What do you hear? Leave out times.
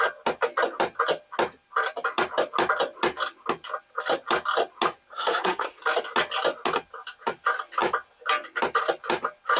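Small ratchet wrench clicking rapidly as it backs out a screw.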